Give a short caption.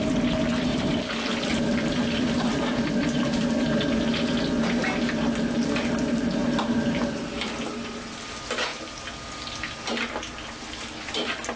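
Oil frying in a pan, a hiss full of scattered sharp pops and crackles.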